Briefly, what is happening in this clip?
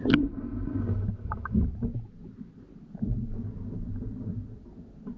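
Camera dipped into a lake.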